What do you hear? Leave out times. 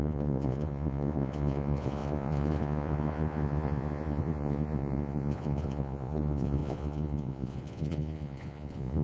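Steady wind rushing over the microphone of a phone mounted on a moving electric bike, mixed with road noise from the ride.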